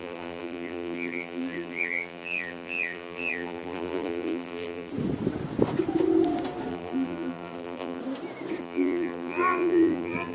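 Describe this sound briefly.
Birds calling.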